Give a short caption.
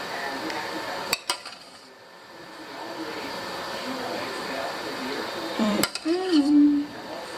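A metal spoon scooping béchamel sauce from a metal pot and spreading it over a gratin in a glass baking dish.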